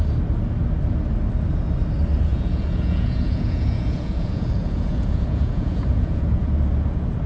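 Car driving along a city road, heard from inside the cabin: a steady low rumble of engine and tyre noise.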